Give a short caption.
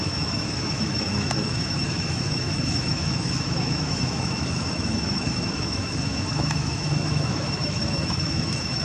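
Steady outdoor background noise.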